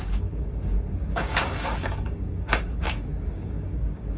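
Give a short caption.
Hands handling a stiff face mask shell: two short bursts of rustling.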